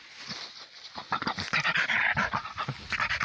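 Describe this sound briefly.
Russian spaniel snuffling with its nose in the grass.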